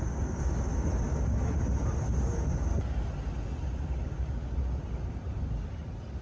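Engine and road noise of an open-sided songthaew pickup taxi heard from its rear passenger bench: a steady low rumble that gradually eases off.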